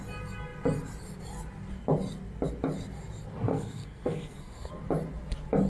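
Marker writing on a classroom board: a run of short scratchy strokes and taps, roughly one or two a second, over a steady low hum.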